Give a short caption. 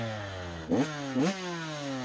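2023 GasGas 85cc two-stroke motocross bike engine running, blipped with four quick throttle stabs that each rise sharply and fall slowly back toward idle.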